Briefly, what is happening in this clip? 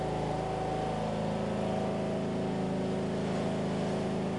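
A Toro Wheel Horse riding mower's 16 hp Briggs & Stratton engine running steadily while the mower is driven at low speed.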